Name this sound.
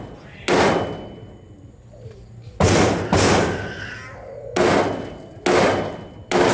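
hammer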